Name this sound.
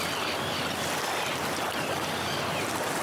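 waves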